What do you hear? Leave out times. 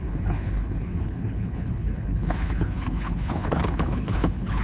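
A hooked catfish splashing and swirling at the surface beside a small boat.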